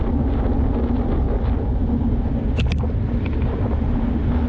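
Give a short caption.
Wind buffeting an action camera's microphone during a mountain bike ride, a steady roar with a low hum underneath. Scattered short clicks and rattles come through it.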